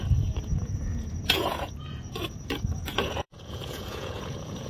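Metal ladle stirring a thick curry in a clay cooking pot, clinking and knocking against the pot several times; the loudest knock comes about one and a half seconds in. A sudden break follows, then a steady low hiss.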